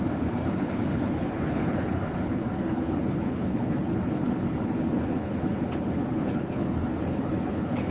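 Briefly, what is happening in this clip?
Airliner cabin noise in flight: a steady low drone of engines and rushing air.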